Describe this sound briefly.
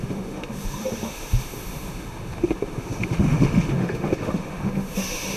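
Scuba diver breathing through a regulator underwater.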